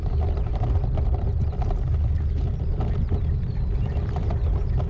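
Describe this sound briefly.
Riding noise from a bicycle recorded on a GoPro riding with it: a steady low rumble of wind and tyres with frequent rattles and clicks from the bike.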